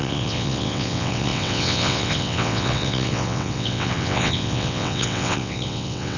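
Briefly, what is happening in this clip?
Outdoor garden ambience: a steady low hum with a few birds chirping over it, and occasional light rustles and steps.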